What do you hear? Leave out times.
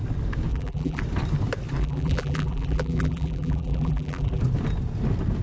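Volcanic ash and small stones striking a moving pickup truck's roof and windshield: many irregular sharp ticks over a steady low rumble of the engine and road.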